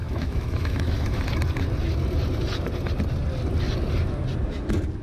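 Go-kart rolling slowly over pavement as it is pushed by hand, a continuous uneven low rumble from the tyres and chassis.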